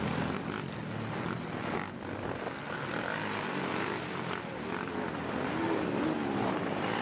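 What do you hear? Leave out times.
Motocross bike engines revving and passing, their pitch rising and falling, over a steady hiss of heavy rain.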